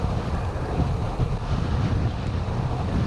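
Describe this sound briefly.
Wind buffeting the microphone of a camera on a moving road bike: a steady low rumble.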